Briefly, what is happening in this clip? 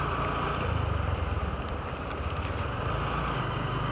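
Motorcycle running steadily at riding speed, its low engine hum under a steady rush of wind and road noise on a wet road.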